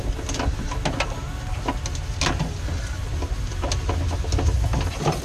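Irregular clicks, knocks and rattles of wiring and connectors being tugged against the car's steel body as the rear wiring loom is pulled out, over a low steady rumble; the loudest knock comes near the end.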